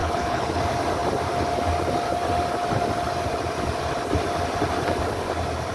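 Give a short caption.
Small passenger ferry boat's engine running steadily while underway: a continuous low drone with a constant higher hum riding over it, under a steady rush of noise.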